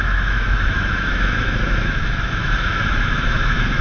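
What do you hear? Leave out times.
Scooter riding through city motorbike traffic: the Yamaha Mio Classico's small single-cylinder four-stroke engine runs steadily under road noise, with low wind rumble on the bike-mounted microphone.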